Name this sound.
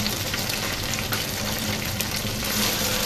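frying food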